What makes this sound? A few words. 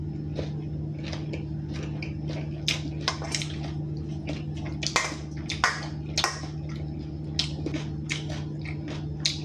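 spoon and bowl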